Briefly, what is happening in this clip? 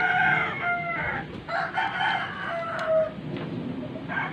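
Rooster crowing repeatedly.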